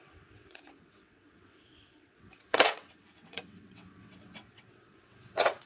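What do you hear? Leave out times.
Scattered light metallic clicks and clinks of small metal parts and hand tools being handled, with a few sharper knocks that ring briefly.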